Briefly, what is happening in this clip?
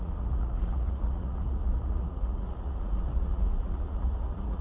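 Car driving slowly on snowy streets, heard from inside the cabin: a steady low rumble of engine and tyres with a few faint clicks now and then.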